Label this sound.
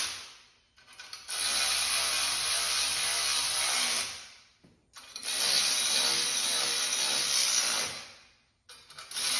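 power drill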